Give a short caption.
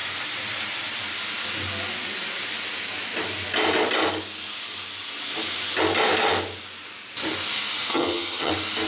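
Chopped onion, tomato and green chilli sizzling in a non-stick frying pan, with the scrapes and taps of a silicone spatula stirring them.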